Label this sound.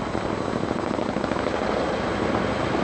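helicopter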